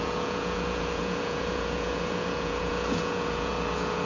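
2008 Anderson 5x10 CNC router running: a steady machine hum with one held tone. Two faint ticks come about three and four seconds in.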